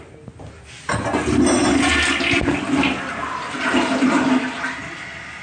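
Tank toilet: a sharp clack as the lid is lifted against the tank, then the flush, a loud rush and gurgle of water that eases off about four and a half seconds in into the steady hiss of the tank refilling.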